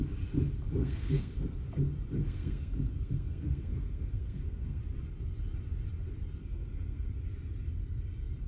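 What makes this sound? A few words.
steam locomotive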